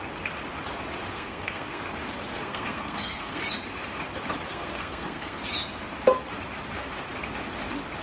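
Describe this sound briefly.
Steady rain falling.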